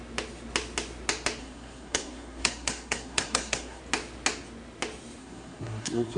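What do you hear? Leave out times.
Chalk striking and tapping on a chalkboard as a formula is written.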